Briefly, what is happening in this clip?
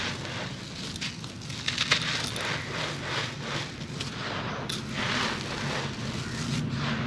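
Dry sand-cement lumps crushed by hand: gritty crunching and crackling, with powder and grit pouring through the fingers in a dry, trickling hiss. It comes in several waves, with a steady low hum underneath.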